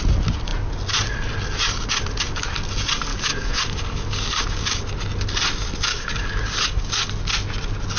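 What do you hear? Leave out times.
Speed peeler shaving the skin off a Granny Smith apple: short scraping strokes in quick, uneven succession, over a low steady room hum.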